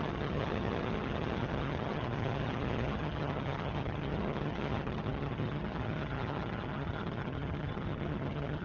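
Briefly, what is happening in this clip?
3DR multirotor drone's electric motors and propellers running loudly, heard through the camera's microphone on board, a dense rushing noise with a low hum that drifts slightly in pitch.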